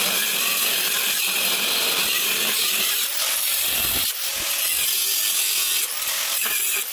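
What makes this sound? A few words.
angle grinder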